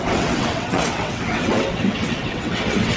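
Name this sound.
train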